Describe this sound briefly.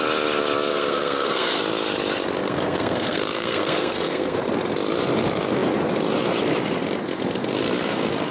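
A small gasoline engine running, its pitch rising and falling as it revs up and down several times.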